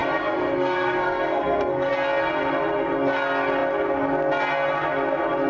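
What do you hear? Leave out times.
Three Cornille-Havard church bells, cast in 1905 and 1954, swinging together in full peal. Their strokes overlap into a steady, continuous ringing.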